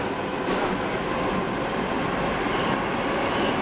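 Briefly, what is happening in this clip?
Rusich 81-740/741 metro train heard from inside the car while it accelerates.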